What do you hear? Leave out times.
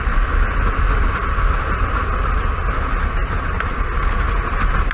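Honda Silverwing 600 maxi-scooter riding at speed: a steady rush of wind and road noise at the bike-mounted camera, with a deep rumble underneath.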